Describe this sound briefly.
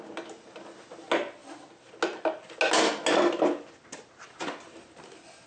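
Hand tools clinking and rattling against metal and plastic as the 12 mm headlight bolt is undone and the plastic cover is worked loose on a Honda HSS1332 snowblower.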